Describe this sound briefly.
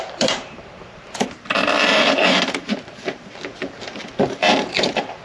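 Hands working on engine parts under a car's bonnet, handling the throttle body on the intake plenum: irregular clicks and knocks of plastic and metal parts with bouts of scraping and rubbing, a few louder handling noises now and then.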